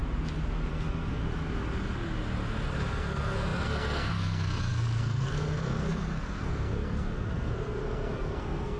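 A motor scooter passing close by, its engine growing louder to a peak about halfway through and then fading, over steady street traffic noise.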